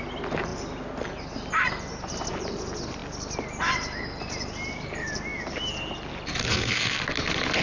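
Birds chirping in short rising and falling calls, with a few light steps on gravel. About six and a half seconds in, a louder crunching, clattering noise starts and runs for about two seconds.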